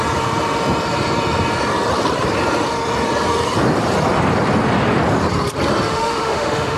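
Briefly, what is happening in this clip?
Sur-Ron electric dirt bike's motor whining under rumbling tyre and wind noise over bumpy grass.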